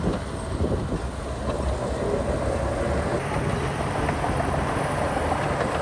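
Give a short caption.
A bulldozer's diesel engine running steadily under load, with its steel tracks clattering.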